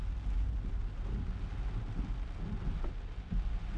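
Car driving on a wet road in rain: a steady deep rumble with an even hiss of rain and water from the tyres.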